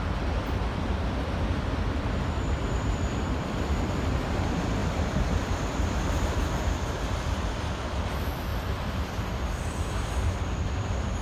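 Freight train of autorack cars rolling past on the track above, a steady rumble with no letup, with a faint high squeal about two and a half seconds in and again near the end.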